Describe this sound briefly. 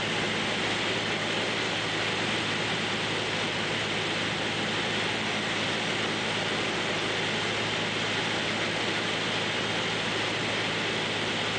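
Steady drone of a Cessna 172's piston engine and propeller heard inside the cabin in flight, a constant low hum under a loud rush of air noise.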